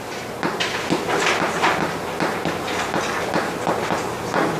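Chalk writing on a chalkboard: a string of sharp taps, about two or three a second at an uneven pace, with light scratching between them as the letters are formed.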